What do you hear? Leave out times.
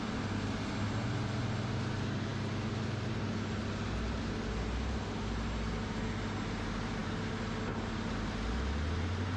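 Large horizontal wood grinder running steadily under load, its diesel engine droning as it regrinds wood chips through a baffled screen and the discharge conveyor throws the chips onto the pile.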